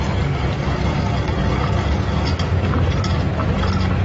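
A steady low rumble, with a few faint clicks as the cast-iron swivel bench vise is handled.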